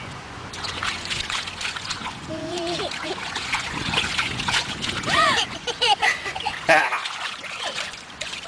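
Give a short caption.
Hands slapping and splashing the shallow water of a small inflatable wading pool.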